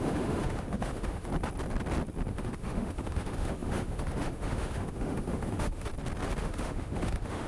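Wind rushing steadily over the microphone of a camera on a Suzuki B-King motorcycle riding at road speed, with the bike's engine running under the wind.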